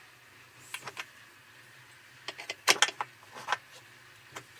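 A spanner clinking and clicking on the hub bolts of a hydro-extractor spin-dryer drum as they are given a light final tightening. The clicks come in small groups, the loudest about three seconds in.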